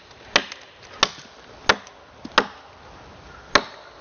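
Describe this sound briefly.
SOG Basecamp Axe, a 16-inch camp axe with a 1055 carbon steel head, chopping into a wooden log.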